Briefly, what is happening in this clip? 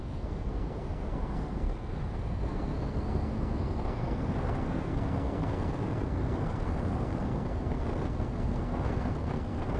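Motorcycle riding along with its engine running steadily under heavy wind rush on the microphone.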